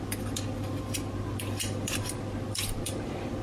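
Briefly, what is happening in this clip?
Metal spoon clinking and scraping against dishes, with soft wet pours, as gravy is spooned onto a plate of beef brisket.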